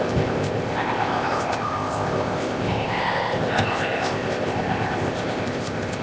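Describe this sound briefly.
Large sports-hall ambience with a few voices shouting out across the hall, and light slaps and thuds of bare feet and gripping hands on the judo tatami as two judoka fight for grips.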